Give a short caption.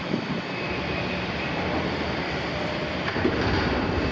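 Liebherr 974 high-reach demolition excavator's 400 kW diesel engine running steadily under hydraulic load as its shear jaw works into the steel wall of a double-walled oil tank.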